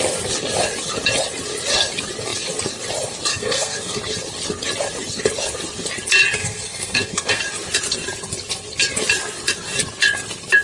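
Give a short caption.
Mutton sizzling as it is stir-fried in masala in a brass pot, a metal spoon scraping and clicking against the pot as it stirs. The meat is browning.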